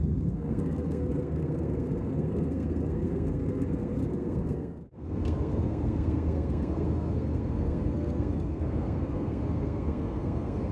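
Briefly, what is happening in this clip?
Steady low roar of an Airbus A320's engines and rushing air heard inside the passenger cabin as the jet climbs after takeoff.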